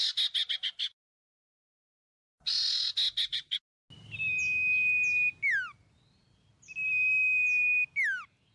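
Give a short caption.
Common iora (sirtu/cipoh) calls, one clip after another with silent gaps. Three long held whistles each end in a sharp downward slide. Between them come rapid chattering bursts, a quick run of about five short falling notes and one buzzy trill.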